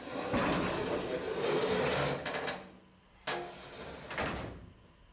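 Corrugated steel vertical-sliding door of an old freight elevator being dragged down by hand, scraping and rattling in its guides for about three seconds because it has come off its track. Two sharp metal bangs follow, about a second apart, as it comes down.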